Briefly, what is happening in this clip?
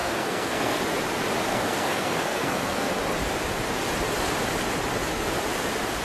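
White-water river rapids rushing in a steady, loud wash of noise.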